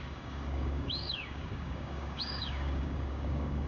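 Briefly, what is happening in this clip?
Four-stroke Suzuki DF25A outboard running steadily as the jon boat travels.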